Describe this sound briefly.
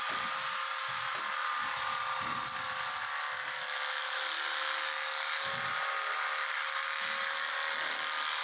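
Electric animal clippers running at a steady buzz, trimming the hair of a cow's tail, with scattered low knocks.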